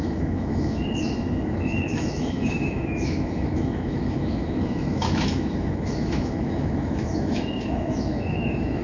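Steady low background hum with a bird calling in two runs of short repeated chirps, over a thin steady high tone; one sharp click about halfway through.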